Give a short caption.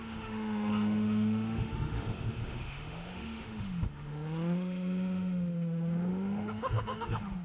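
Nissan drift car's engine held at high revs while its rear tyres spin and squeal through a smoky drift.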